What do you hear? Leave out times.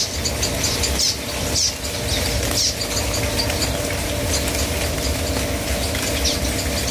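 Small birds chirping in short, high, repeated notes over a steady hiss of rain falling on foliage.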